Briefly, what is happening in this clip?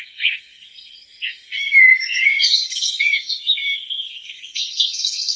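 Songbirds chirping and singing in busy bursts of quick, high, overlapping calls and trills, with short pauses between.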